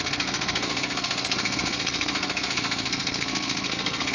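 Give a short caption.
Roof-bolting drill rig running steadily in a coal mine: a loud, unbroken machine noise with a constant hum under it.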